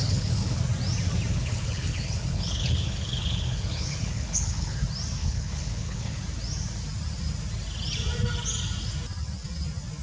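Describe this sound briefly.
Outdoor ambience.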